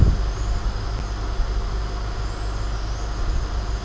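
Steady low background hum and rumble, with a brief low thump just after the start.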